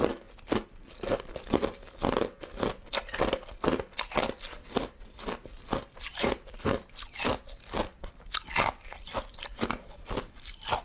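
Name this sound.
ice chewing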